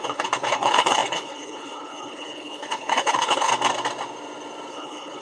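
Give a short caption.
Recorded Class 37 English Electric diesel engine sound from a model locomotive's sound decoder, played through a small speaker.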